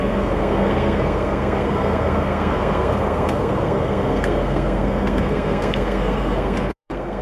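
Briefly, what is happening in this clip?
Distant diesel-electric locomotive (Taiwan Railways R100 class) running with a steady engine hum as its train moves slowly past, with a few faint clicks.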